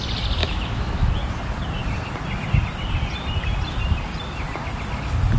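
Small birds calling in quick series of short repeated chirps and trills, over a low rumble on the microphone.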